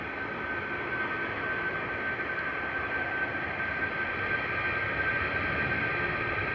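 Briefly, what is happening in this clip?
Airbus A380's turbofan engines whining as the airliner taxis.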